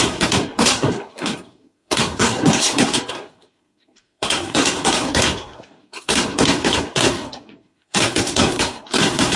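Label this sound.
knocking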